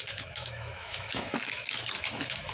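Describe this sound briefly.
A sheet of origami paper being folded and creased by hand.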